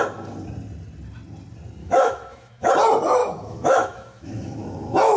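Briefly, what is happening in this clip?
Dogs barking repeatedly at the window, sharp single barks coming in irregular runs of two or three with short gaps between.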